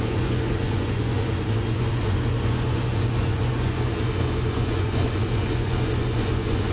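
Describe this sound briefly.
Steady drone of a ship's running machinery: a continuous low hum with a few fixed tones above it.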